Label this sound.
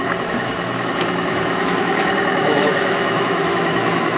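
machine hum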